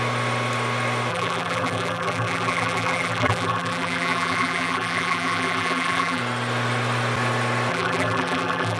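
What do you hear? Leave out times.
Metal lathe running steadily with its motor hum and gear whine while a carbide tool takes a turning pass along a steel bar under power feed.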